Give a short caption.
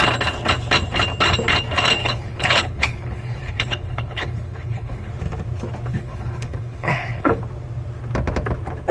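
Small fittings clicking and rattling as a hand works the reverse osmosis faucet's mounting hardware up under the sink by feel.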